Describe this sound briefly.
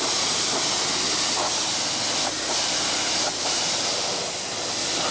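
Generac 3100 PSI gas pressure washer running, with the loud, steady hiss of high-pressure water spray.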